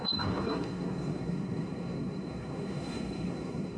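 One short, high beep from a Schneider Conext SCP control panel as a button is pressed, about a third of a second in, then near silence with faint room tone.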